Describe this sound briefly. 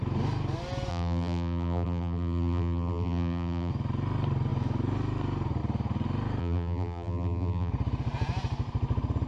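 Honda FourTrax ATV engine running steadily under way, heard up close from the rider's seat.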